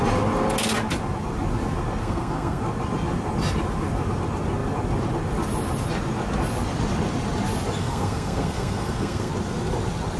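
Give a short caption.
Vintage Hiroshima Electric Railway 570-series tram running, heard from the driver's cab.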